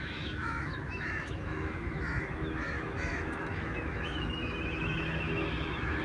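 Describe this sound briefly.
Dawn chorus of many birds calling at once, short calls overlapping throughout, over a low steady rumble.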